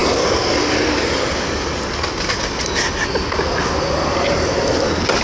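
Skateboard wheels rolling over a concrete bowl, a steady rumbling noise, with a couple of sharp clacks near the end.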